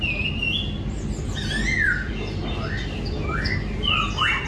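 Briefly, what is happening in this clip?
Small caged birds singing.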